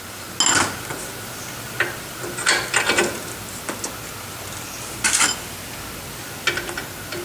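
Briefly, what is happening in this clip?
Ratchet wrench clicking in short, irregular strokes as the bolts holding a front brake caliper are backed out.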